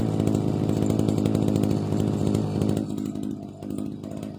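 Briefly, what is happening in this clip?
Two-stroke petrol brush cutter catching on the pull-start and running fast.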